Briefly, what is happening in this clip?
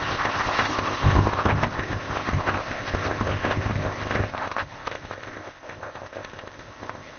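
Wind rushing over the microphone of a motorcycle-mounted camera at road speed, a dense steady noise over the bike's engine.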